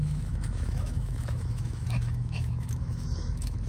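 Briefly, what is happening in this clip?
Yorkshire terrier making excited noises while being petted and rubbed, with rustling and handling clicks.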